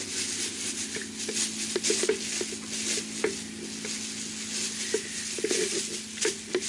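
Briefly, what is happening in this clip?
Quilted cotton fabric with insulated batting rustling and shifting as hands pull and smooth it on a cutting mat, with scattered taps and a steady low hum underneath.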